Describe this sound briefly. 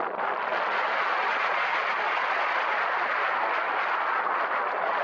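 Wind rushing steadily over the microphone, a dense even roar with no engine or voice in it.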